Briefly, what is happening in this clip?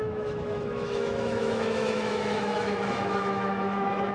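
A pack of 750 Superbike-class racing motorcycles running at high revs, several engine notes overlapping and slowly dropping in pitch.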